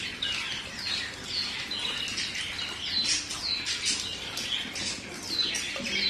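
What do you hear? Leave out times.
A flock of young Khaki Campbell ducklings peeping.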